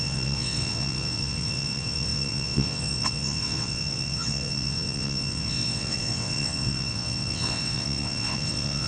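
Steady high-pitched insect drone, two unbroken tones held at one pitch, over a low rumble of background noise, with a few faint short chirps.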